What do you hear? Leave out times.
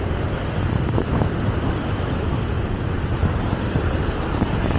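Small sea waves breaking and washing up over a sandy shore, a steady wash of surf, with wind buffeting the microphone as a low rumble underneath.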